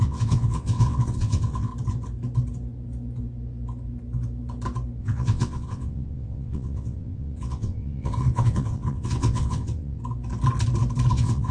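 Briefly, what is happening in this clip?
Typing on a computer keyboard.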